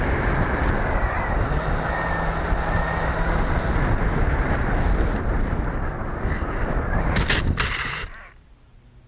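Wind rush and motor noise picked up by a small radio-controlled aircraft's onboard camera. About seven and a half seconds in come a few sharp knocks as the aircraft crashes into the sandy ground, and then the noise cuts off.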